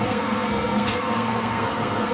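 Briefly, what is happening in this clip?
Steady hum of a running induction cooktop.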